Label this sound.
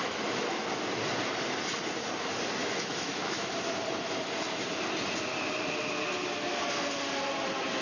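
electric train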